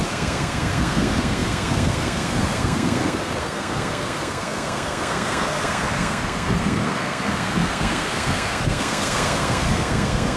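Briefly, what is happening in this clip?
Heavy surf breaking on the shore, a steady rush of white water, with wind gusting against the microphone in low rumbles.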